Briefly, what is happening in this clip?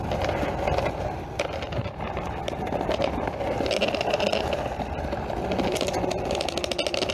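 Cruiser skateboard wheels rolling over pavement: a steady grinding rumble.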